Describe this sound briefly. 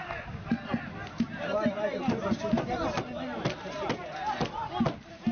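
Several people's voices talking and calling out, overlapping almost without pause.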